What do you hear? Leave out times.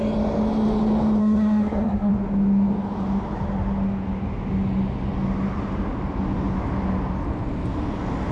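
Road traffic along a city street: a steady rumble of cars.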